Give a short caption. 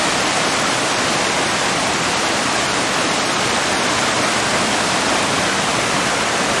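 Steady rush of a mountain waterfall and the shallow rocky stream below it, water tumbling over stones.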